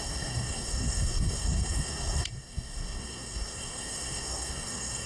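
Steady high-pitched insect chirring in the background, with a low rumble about a second in and one sharp click about two and a half seconds in.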